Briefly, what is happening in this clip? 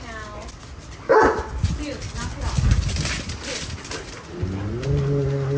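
Dobermans barking in bursts while they play-fight.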